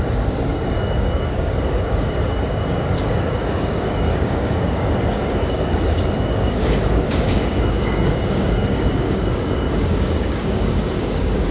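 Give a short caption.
New York City Subway C train pulling out of a station and running through the tunnel, heard from inside the train.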